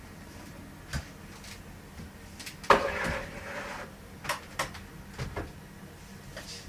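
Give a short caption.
Scattered light knocks and clicks over a faint low hum.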